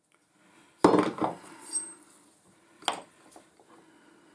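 Steel parts of a lathe live centre clattering on a wooden workbench as the loosened shaft and bearing come free of the body. A rattling clatter comes about a second in, then a short metallic ring, and a single sharp clink about three seconds in.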